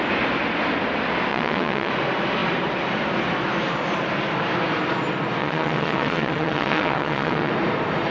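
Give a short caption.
Airbus A380-841's four Rolls-Royce Trent 970 turbofans in a low, gear-down pass: steady jet engine noise.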